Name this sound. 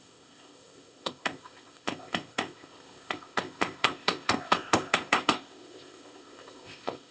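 wood chopping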